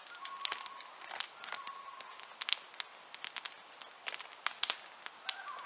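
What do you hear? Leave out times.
Wood campfire crackling, with frequent irregular sharp pops and snaps. Short steady whistling tones come and go several times.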